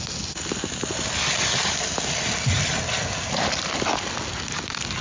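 Steady sizzling and crackling from a wood campfire under a canteen cup of ramen that has just boiled over, with scattered pops and a sharp click near the end.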